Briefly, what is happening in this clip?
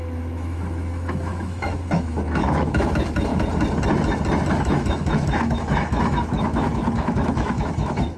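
Cat 385C excavator's diesel engine running steadily while its hydraulic hammer pounds the ground in rapid blows.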